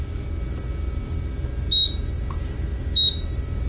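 ProtoTRAK RMX CNC control beeping as its keys are pressed: two short high beeps, a little over a second apart, the first about halfway through.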